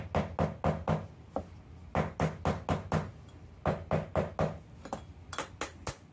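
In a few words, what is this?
spoon tapping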